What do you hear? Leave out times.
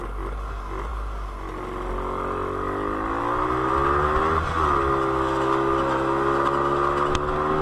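Jawa 250/353 motorcycle's single-cylinder two-stroke engine accelerating.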